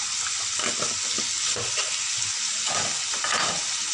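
Minced meat and onion frying in a pan with a steady sizzle. A few sharp clicks and knocks of utensils against the pan, the loudest right at the start and about three and a half seconds in.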